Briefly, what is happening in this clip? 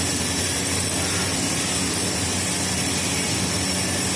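A steady, even mechanical drone with a low hum, holding the same pitch and loudness throughout.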